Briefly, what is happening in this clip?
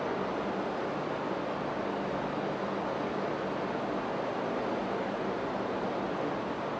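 Steady hiss of background noise with a low hum, unchanging throughout: the noisy sound of a poor-quality recording, with no other events.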